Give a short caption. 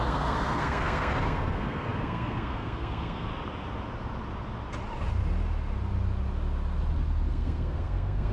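Car driving on a road: a steady engine and tyre rumble.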